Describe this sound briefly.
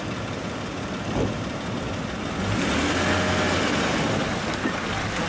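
Engine and road noise inside an off-road SUV driving a muddy dirt road: a steady engine drone with tyre and gravel noise and occasional knocks from the body over bumps.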